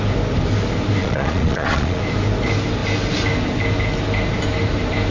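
Metal pizza pan being handled while it is oiled with a brush: two clattering metal knocks about one and one and a half seconds in, then a few light ticks, over a steady low hum.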